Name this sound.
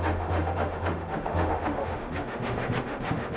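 woodworking tool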